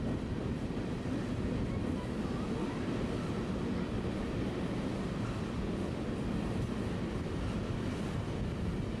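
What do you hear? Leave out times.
An empty coal train's hopper cars rolling past at a steady speed: a continuous rumble of steel wheels on rail, with wheels clicking over the rail joints.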